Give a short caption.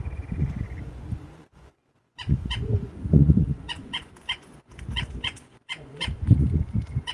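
Andean flicker calling.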